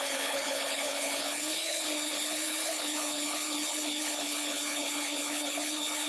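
Electric immersion hand blender running steadily while beating raw eggs in a plastic jug. Its motor pitch rises slightly about one and a half seconds in.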